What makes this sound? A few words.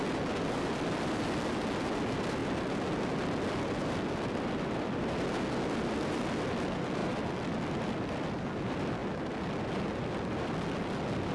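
wind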